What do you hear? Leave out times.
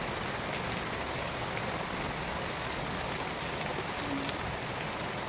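Shallow stream running over gravel, a steady rush of water with fine splashing.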